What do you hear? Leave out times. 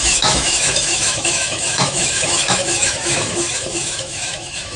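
A metal spoon stirring cake batter in an enamel pot, scraping steadily with a few sharp clinks against the pot's side.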